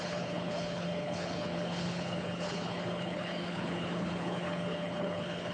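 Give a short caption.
Plastic film squeezing dryer (dewatering machine) running steadily while pressing water out of wet PP/PE film: a steady machine hum with a constant high whine.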